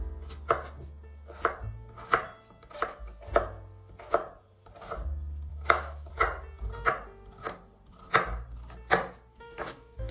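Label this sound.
knife chopping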